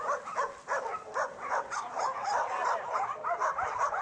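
Dogs barking and yipping in quick succession, several voices overlapping, in short rising-and-falling calls a few times a second.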